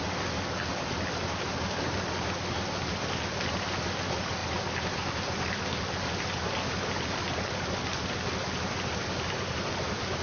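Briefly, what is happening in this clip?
Steady rushing of water through the paddles of a canal lock, with a low steady hum underneath.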